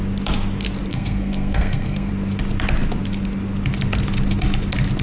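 Computer keyboard typing: irregular, faint key clicks over a low steady hum.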